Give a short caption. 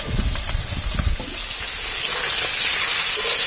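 Small tangra catfish (Mystus tengara) sizzling as they fry in hot oil in a karai: a steady high hiss with a few sharp pops.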